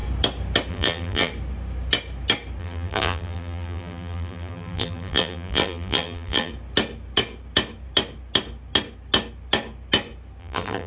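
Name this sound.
hammer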